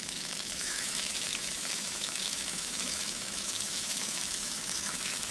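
Slices of boiled potato frying in hot olive oil with garlic cloves and parsley stems: a steady sizzle with small crackles, the potatoes browning on their second side after being turned.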